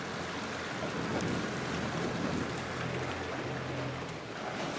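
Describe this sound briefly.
A small motorboat's engine running with a steady low hum, under a continuous hiss of rain and wind.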